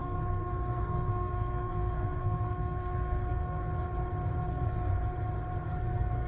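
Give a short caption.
Cab noise of ČD Cargo class 130 electric locomotive 130 028-4 running along the line hauling a freight train of about 1500 tonnes: a steady low rumble with a steady whine on top.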